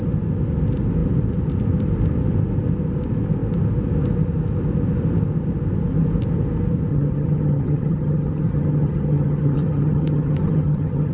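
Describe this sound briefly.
Airbus A321-231 cabin noise on the descent to land, heard from a window seat over the wing: the steady rumble of its IAE V2500 engines and the rushing air, with a faint steady hum and a few faint ticks.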